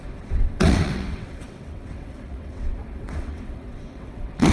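Two loud slaps of aikido breakfalls on tatami mats, one about half a second in and one near the end, each ringing on briefly in a large hall.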